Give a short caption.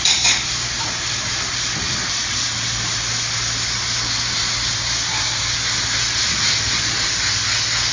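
Two-component spray foam gun spraying open-cell foam insulation in a steady high hiss.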